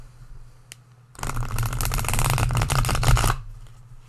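Tarot deck being riffle-shuffled by hand: a dense, rapid flurry of card flicks lasting about two seconds, starting about a third of the way in, after a single light click.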